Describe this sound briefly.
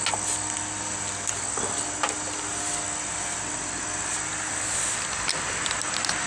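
Clicks and knocks of battery-charger leads and their quick-disconnect plug being handled and pulled apart at a truck battery's terminals.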